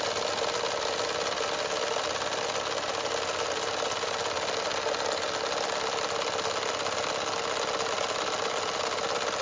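DM-1 model two-cylinder steam engine running with a fast, even chuffing clatter as it turns a small dynamo. The dynamo's output is too low to light its lamps.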